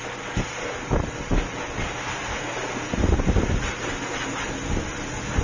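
Handheld pet dryer blowing a steady stream of air, with low gusty rumbles where the airflow buffets the microphone, strongest about three seconds in and again near the end.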